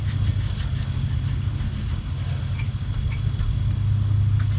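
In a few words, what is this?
background hum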